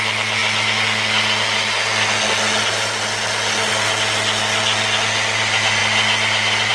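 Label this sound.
sander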